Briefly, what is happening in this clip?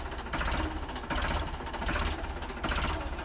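Ford 3600 tractor's three-cylinder diesel engine running as the tractor moves at low speed.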